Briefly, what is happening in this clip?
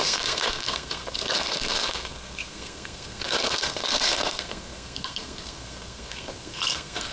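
Crunchy snack chips being eaten close to the microphone.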